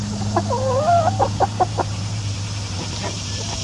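Backyard hen calling: one drawn-out, wavering call about half a second in, followed by a few short clucks, and a fainter short call near the end.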